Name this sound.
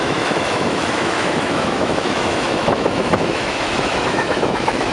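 freight train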